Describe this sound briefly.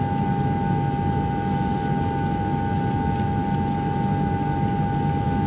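Airliner cabin noise heard from a window seat: a steady low rumble with a steady high hum from the engines.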